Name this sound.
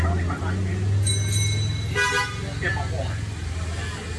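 trolley bus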